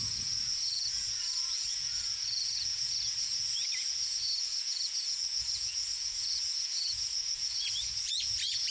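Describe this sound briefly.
Steady high-pitched chorus of insects, a shrill drone with a regular pulsing beat.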